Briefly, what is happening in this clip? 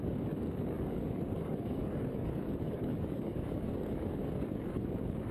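Steady rush of wind and road noise picked up by a camera mounted on a car's front tow hook while the car drives at speed.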